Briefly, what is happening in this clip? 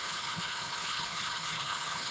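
Steam tank locomotive approaching with its passenger coaches, a steady hiss of steam that grows steadily louder as it draws near.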